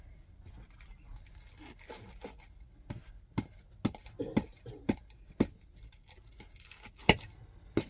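Garlic cloves being crushed with salt in an aluminium bowl under the base of a drinking glass: gritty scraping and crunching, then a run of sharp, irregular knocks of glass on metal in the second half, the loudest near the end.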